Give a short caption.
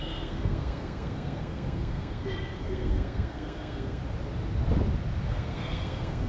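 Road traffic noise.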